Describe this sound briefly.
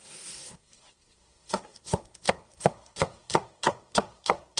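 Chef's knife chopping on an end-grain wooden cutting board.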